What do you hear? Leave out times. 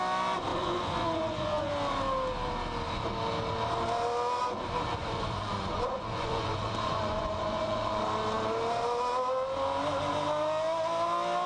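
Maserati MC12 Corsa's V12 race engine heard from inside the cockpit, revving up and down through gear changes and corners.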